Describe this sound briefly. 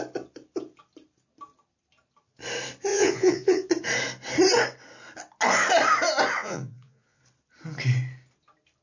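A man coughing and laughing in bursts.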